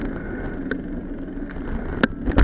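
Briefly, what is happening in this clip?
Bicycle riding noise picked up by a camera mounted on the bike.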